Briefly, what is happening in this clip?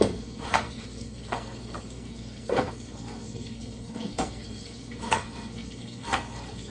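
Kitchen knife chopping onion on a cutting board.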